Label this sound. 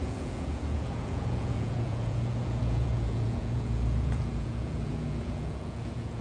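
vehicle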